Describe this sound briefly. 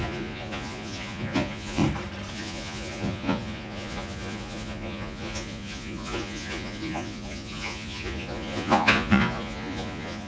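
Tap water running into a kitchen sink during hand washing-up, with a few clinks and knocks of dishes.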